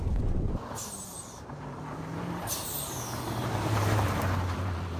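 Mitsubishi Lancer Evolution VIII's turbocharged 4G63 four-cylinder engine as the car drives past on gravel. The engine note swells as it nears, about four seconds in, then eases off, with a couple of short high hisses along the way.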